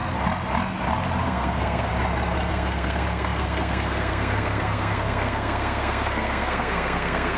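First-generation Dodge Ram's 5.9 L 12-valve Cummins diesel running at low speed as the truck backs in slowly, a loud low rumble that wavers a little at first and then settles to a steady run.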